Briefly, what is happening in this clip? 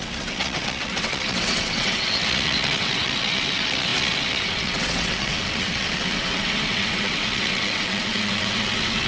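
Scania N230UB single-decker bus heard from inside the passenger cabin while under way: its rear-mounted diesel engine and road noise, with interior rattles. The engine note rises and falls with the bus's speed.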